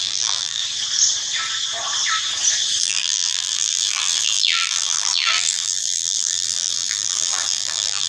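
Steady high-pitched insect chorus of crickets or cicadas, with a few faint chirps. About four and a half and five and a half seconds in come two loud, short calls that sweep sharply downward in pitch.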